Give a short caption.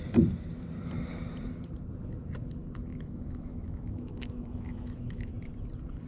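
Close handling noise as a freshly caught bluegill and a light fishing rod are handled in a small jon boat: two knocks.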